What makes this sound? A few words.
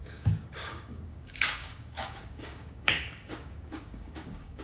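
mouth sounds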